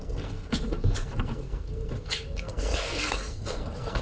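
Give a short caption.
A hand mixing rice with curry gravy in a steel plate: wet squishing, a few longer wet stretches, and many small sharp clicks of fingers and food against the metal.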